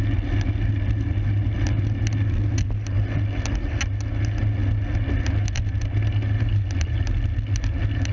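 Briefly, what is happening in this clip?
Wind rushing over the microphone of a camera on a road bike being ridden in a criterium: a loud, steady low rumble, with scattered sharp ticks over it.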